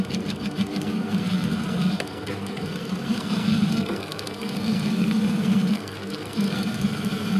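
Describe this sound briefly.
A jeweller's power handpiece with a fine pointed tip buzzing against a ring during stone setting.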